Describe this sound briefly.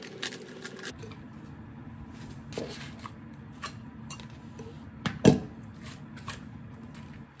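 Kitchen clatter of utensils being handled: a plastic cutting board, a knife, a pot and a plastic container set down and moved, giving scattered knocks and clicks over a low steady hum.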